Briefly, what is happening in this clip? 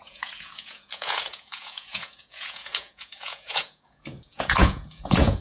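Clear slime mixed with black eyeshadow being squeezed, pressed and stretched by hand, giving a run of sticky clicks and pops. It comes in three louder stretches with softer handling noise in between.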